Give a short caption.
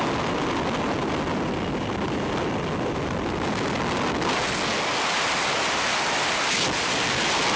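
Loud, steady rush of freefall airflow buffeting a skydiver's camera microphone at terminal velocity.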